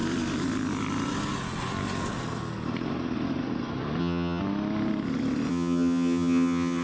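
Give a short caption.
Several dirt bike engines running together, revving up and down with their pitch rising and falling as they accelerate and ease off.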